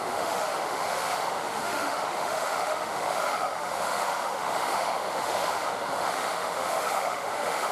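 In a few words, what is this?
freight train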